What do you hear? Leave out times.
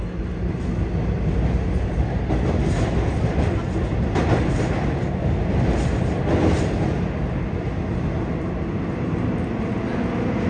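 Seoul Subway Line 6 train with Mitsubishi IGBT-VVVF traction equipment, heard from inside the car as it runs between stations: a steady rumble of wheels on rail.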